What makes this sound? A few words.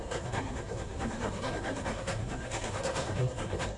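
hand saw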